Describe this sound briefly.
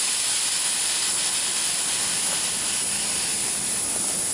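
Flameless heater bag reacting in a bag that started out frozen.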